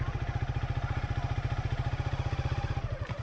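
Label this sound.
motorcycle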